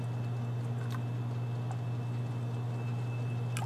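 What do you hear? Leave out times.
Steady low machine hum in a café kitchen with scattered light clicks and taps of utensils.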